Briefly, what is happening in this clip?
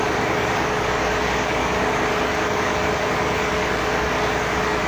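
Loud, steady drone of a ship's engine-room machinery.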